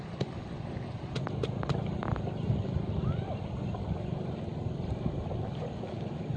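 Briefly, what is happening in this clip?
Pestle pounding in a small mortar.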